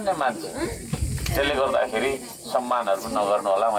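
A man's voice speaking through a handheld megaphone, with a short low rumble about a second in.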